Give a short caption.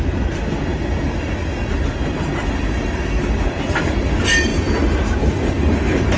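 Freight train cars (tank cars and covered hoppers) rolling past: a steady low rumble of wheels on rail, with brief high wheel squeals several times.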